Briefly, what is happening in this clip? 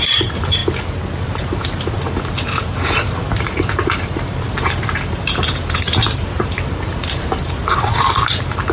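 Slurping and sucking beef bone marrow out of a braised bone.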